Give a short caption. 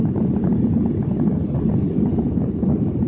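Steady, deep cabin noise inside a jet airliner climbing after takeoff: engine and airflow noise.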